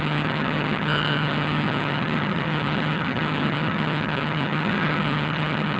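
Steady hiss of background noise with a faint low hum underneath, swelling slightly about a second in.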